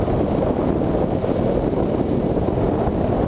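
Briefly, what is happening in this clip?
Low-flying aircraft in flight, heard as a steady, dense rush of air and engine noise on the onboard camera's microphone.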